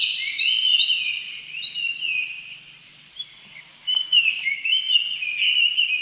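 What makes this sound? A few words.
bird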